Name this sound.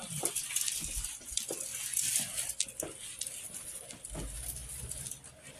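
footsteps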